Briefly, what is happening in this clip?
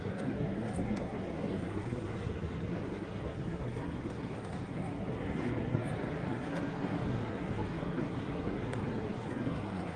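Wind blowing across the microphone over the steady wash of choppy sea against a concrete pier.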